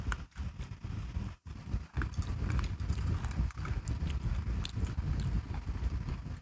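Close-miked chewing and crunching of crunchy biscuit sticks, an uneven run of crackly crunches with short pauses between bites.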